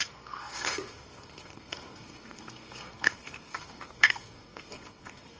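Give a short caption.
Close-miked mouth sounds of a person eating pork curry and rice by hand: chewing and lip smacking in many short clicks.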